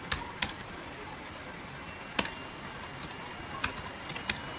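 Computer keyboard keys clicking as text is typed, a handful of single keystrokes at an uneven pace over a steady hiss.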